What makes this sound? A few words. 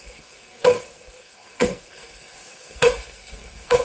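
axe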